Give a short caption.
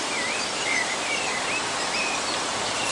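Outdoor nature ambience: a steady background hiss with scattered bird chirps and a few sharp clicks.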